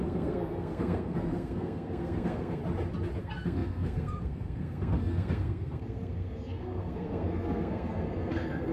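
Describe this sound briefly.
Steady running rumble of a JR West 287 series limited-express electric train, heard from on board while moving. Faint clicks of the wheels over rail joints come through now and then.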